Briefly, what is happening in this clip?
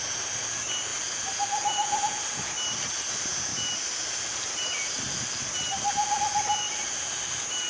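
Owl hooting in three runs of three or four low hoots.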